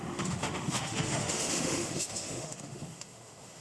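River ice crunching and crackling, a dense run of fine cracks heard through a phone's microphone, loudest in the first two seconds and then fading.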